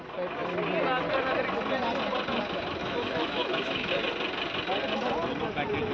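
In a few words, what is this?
crowd chatter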